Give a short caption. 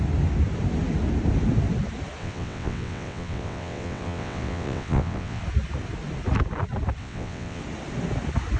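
Hurricane winds blowing hard and buffeting the microphone, rising and falling in gusts, with driving rain and a few sharp knocks.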